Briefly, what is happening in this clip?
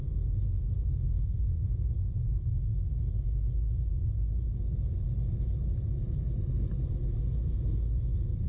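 Wind buffeting the microphone of a camera riding along on a fast bicycle descent: a loud, steady low rumble that never lets up.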